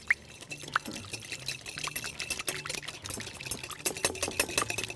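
Hand whisk beating egg and vanilla in a glass bowl: a rapid, steady clicking and scraping of the wire whisk against the glass through the wet mixture.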